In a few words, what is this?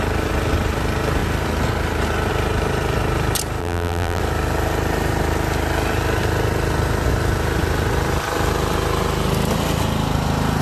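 snow blower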